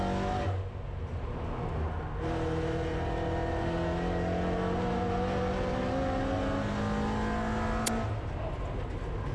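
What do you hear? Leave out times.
Race car engine heard from inside the cockpit under hard driving, its pitch climbing through each gear and dropping back at every shift.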